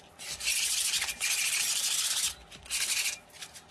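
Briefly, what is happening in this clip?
Rusty steel wire guard of an old table fan being scrubbed by hand to strip the rust.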